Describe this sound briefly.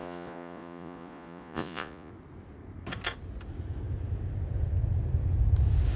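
A few sharp, irregularly spaced knocks and clicks.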